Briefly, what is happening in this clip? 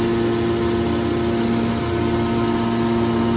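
Hydraulic power unit of a scrap metal baler, an electric motor driving the hydraulic pump, running steadily with a constant hum made of several steady tones.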